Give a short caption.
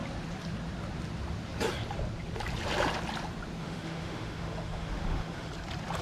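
Water splashing and sloshing around people wading chest-deep, with a few separate splashes.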